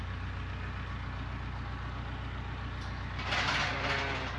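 A steady low drone of an idling engine, with one sheep giving a rough bleat about three and a half seconds in.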